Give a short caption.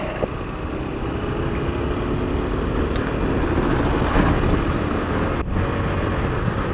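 Motorcycle engine running while riding, under a steady rush of wind noise on the microphone.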